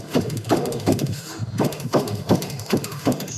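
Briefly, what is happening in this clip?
Walnuts being pounded with a stone in a metal dish.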